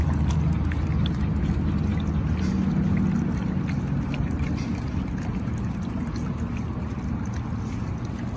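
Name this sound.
dog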